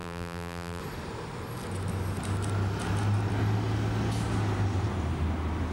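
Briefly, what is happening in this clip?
Gillig Advantage Low Floor diesel-electric hybrid transit bus idling at the curb.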